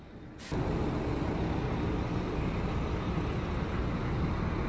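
Steady rumble of a moving city bus, engine and road noise, starting abruptly about a second in.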